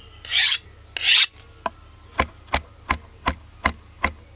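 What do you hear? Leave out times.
Five rasping scrapes in a row.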